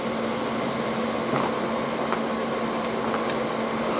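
Steady low hiss with a few faint, short clicks from the radio being handled.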